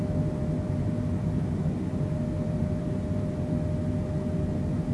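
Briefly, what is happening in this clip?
Boeing 767's jet engines running steadily, heard from inside the cabin.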